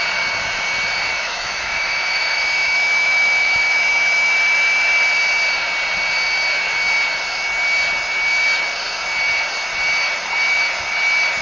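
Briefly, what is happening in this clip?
Heat gun running, blowing hot air onto heat-shrink tubing.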